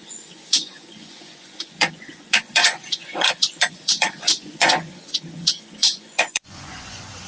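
Irregular sharp clicks and taps, over a dozen in a few seconds, stopping abruptly near the end where the sound cuts to a faint steady background.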